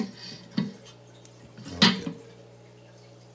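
Glass aquarium lid being handled and set back on the glass tank: a few clinks and knocks of glass on glass, the loudest about one and a half seconds in, with a brief ring after it.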